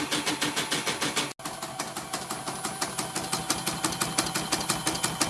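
E900 single-head embroidery machine stitching a design on a test run: a fast, even clatter of needle strokes, roughly ten a second, from the needle bar and rotary hook. The sound drops out for an instant a little over a second in.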